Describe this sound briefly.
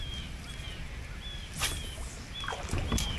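A bird chirping.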